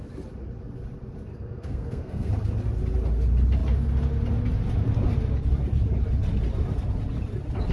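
Solaris Urbino 12 city bus heard from inside while moving. The low engine rumble gets louder about two seconds in, with a faint whine rising in pitch as the bus accelerates.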